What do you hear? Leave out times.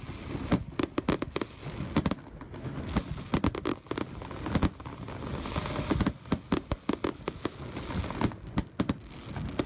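Fireworks finale: a dense, unbroken barrage of aerial shell bursts going off in quick succession, the booms overlapping one another with no let-up.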